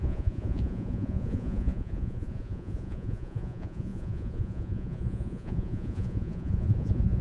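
A Mazda car's engine and tyre noise on broken asphalt, heard from inside the cabin: a steady low rumble with a few faint clicks.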